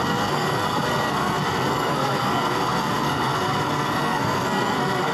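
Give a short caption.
Hose-fed gas blowtorch burning with a steady rushing hiss while it heats a small brass carburettor part red hot to burn off the rust inside.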